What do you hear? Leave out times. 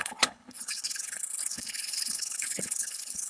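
Steel knife blade scraped along a brick in sharpening strokes.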